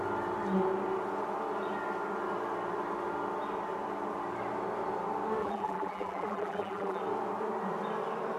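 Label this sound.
bee swarm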